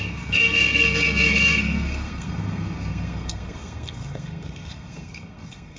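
A passing vehicle honks its horn, a short blast then a longer one of about a second and a half, over an engine rumble that fades away over the next few seconds. After that, faint clicks and smacks of eating by hand from steel plates.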